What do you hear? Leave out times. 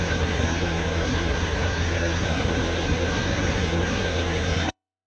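Grumman Tiger's four-cylinder Lycoming engine and propeller droning steadily in cruise, heard loud inside the cabin.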